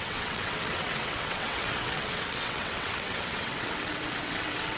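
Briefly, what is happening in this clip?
Steady road-traffic noise from bus engines running close by as buses move across the railway tracks.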